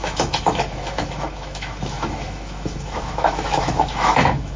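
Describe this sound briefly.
Boiled potato and celeriac being mashed and stirred in a stainless steel saucepan.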